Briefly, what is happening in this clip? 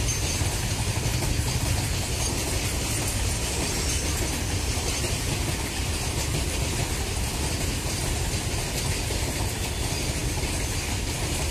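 A long freight train of covered box wagons rolling past at steady speed: a continuous rumble and rattle of wagon wheels on the rails.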